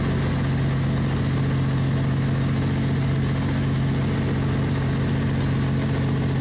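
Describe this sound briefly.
Cummins NTA-855-G2 turbocharged inline-six diesel of a 300 kW generator set running at its constant governed 1800 rpm, a loud even drone with a strong steady low hum. The set is carrying a partial electrical load, with roughly 110 amps showing on each phase.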